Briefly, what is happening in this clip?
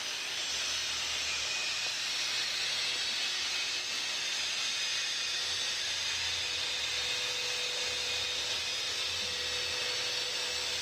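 Long-handled power drywall sander with a vacuum dust-extraction hose running steadily against the ceiling, a loud even hiss with a faint motor whine, grinding down painted popcorn texture that would not scrape off.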